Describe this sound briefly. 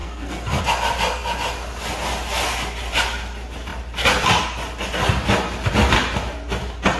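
Hand saw cutting shoe molding in a plastic miter box, a run of back-and-forth strokes.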